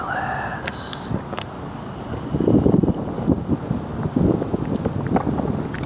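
Wind buffeting the microphone, swelling in gusts about two and a half seconds in and again around four and a half seconds, with indistinct voices underneath.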